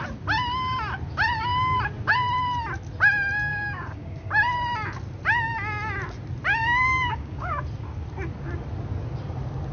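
Newborn puppies whining while they nurse: a string of about nine high whines, each rising and then falling in pitch, roughly one a second, trailing off a couple of seconds before the end.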